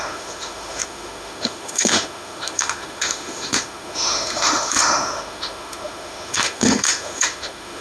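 A plastic remote key fob on a keyring being handled and set down on a stone worktop: a string of sharp clicks and knocks with light jingles of the keys. The loudest knock comes near the end.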